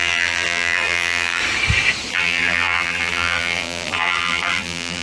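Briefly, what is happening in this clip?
Compressed-air powder coating gun spraying gloss black powder, a hiss that swells in three bursts as the trigger is pulled.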